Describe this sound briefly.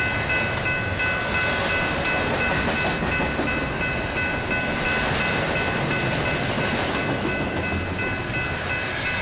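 BNSF freight train rolling past, a steady loud rumble of wheels on rail with a steady high-pitched whine over it.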